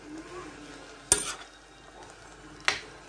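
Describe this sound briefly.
A spoon stirring chicken and mushrooms in a bubbling cream sauce in a metal pan.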